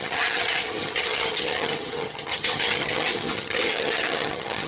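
Handfuls of raw, wet groundnuts (peanuts) being scooped up and let fall back onto a metal baking sheet, pattering and rattling against the tray a few times as they are tossed with salt.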